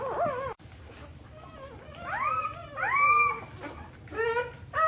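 Newborn golden retriever–Rottweiler cross puppy crying: four short, high whimpers, each rising and then falling in pitch, from about two seconds in.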